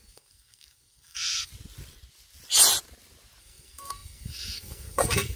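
Four short, harsh, raspy bird calls spread across the few seconds, over a low rumble.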